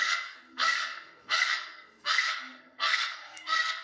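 A parrot screeching over and over, a harsh, loud call repeated about every 0.7 seconds, each one starting sharply and fading away.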